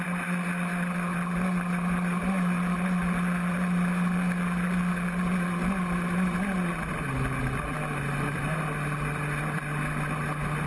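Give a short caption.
Overlander 5045 720KV brushless outrunner motor on 6S, driving a 3D-printed jet drive in an RC model jet boat and heard from on board: a steady electric motor whine over rushing water.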